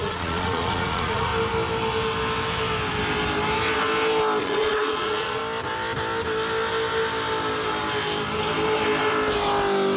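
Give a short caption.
Car engine held at high revs through a burnout, its pitch sagging and climbing back a few times, over the hiss of spinning tyres.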